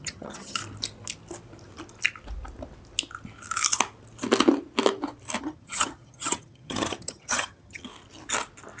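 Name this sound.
chewing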